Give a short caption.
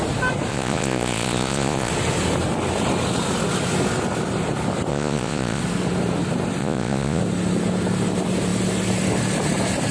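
Wind rushing over the microphone of a moving motorcycle, with the motorcycle's engine running underneath; a steady noise that hardly changes.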